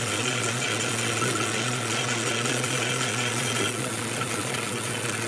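Metal lathe running quietly and steadily while a parting blade slowly cuts through spinning brass stock, parting off a disc near the centre.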